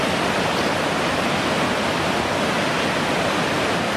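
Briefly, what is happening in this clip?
Whitewater rapids rushing steadily, a constant churning water noise with no breaks.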